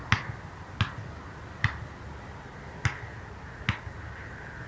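Six short, sharp clicks at irregular gaps of roughly a second, against a very quiet background.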